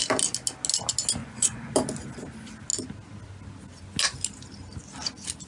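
Tatting thread and shuttles handled close to the microphone: a quick run of small clicks and rustles over the first three seconds, then scattered ticks with one sharper click about four seconds in.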